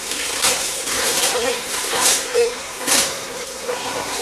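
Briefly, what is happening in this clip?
Electric walk-behind floor scraper running with a steady hum while old flooring cracks and knocks under it in sharp, irregular hits.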